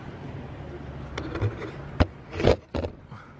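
Camera being handled and set up: a steady low background hum, with a handful of sharp knocks and rustles in the second half, the loudest about two and a half seconds in.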